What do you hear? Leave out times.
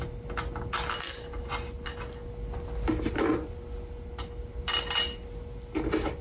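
Scattered metal clinks and clicks from a wrench and the Kwik-Way portable valve seat cutter's mounting bracket against a Model A Ford engine block as the bracket's hold-down nut is tightened.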